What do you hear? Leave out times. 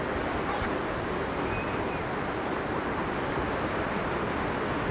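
Sea surf washing onto a beach: a steady, continuous rush of breaking waves. A few faint, short high chirps come through it now and then.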